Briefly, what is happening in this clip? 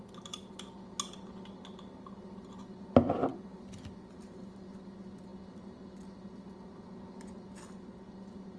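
Sparse light clinks and taps of cutlery against dishes while pesto is spread on toast.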